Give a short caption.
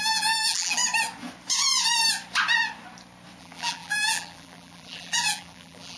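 Squeaky dog toy squeaking in irregular bursts as a dog bites and chews it. There are short single squeaks and several longer runs of rapid, wavering squeaks.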